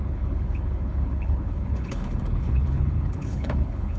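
Truck's diesel engine running, heard from inside the cab as a steady low rumble, with a few faint clicks.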